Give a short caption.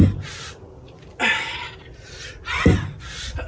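A man breathing hard under exertion through push-ups and dumbbell clean and presses.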